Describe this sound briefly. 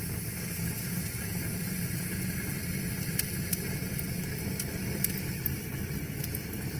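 Split logs burning with tall flames in a steel fire pit.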